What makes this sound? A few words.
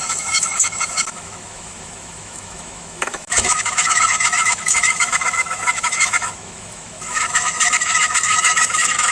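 whisk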